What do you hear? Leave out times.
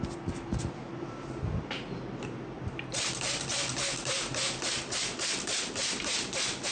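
Hands rubbing and scrubbing through hair on the scalp during a head massage.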